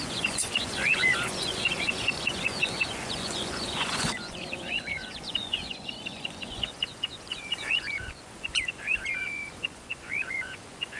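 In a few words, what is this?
bird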